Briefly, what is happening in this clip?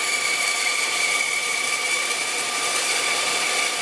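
Band saw running and resawing a wooden board lengthwise, the blade cutting through the wood with a steady high whine.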